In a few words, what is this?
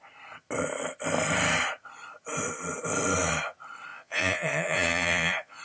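human voice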